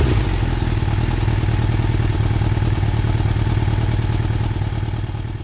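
Motorcycle engine idling steadily, fading out near the end.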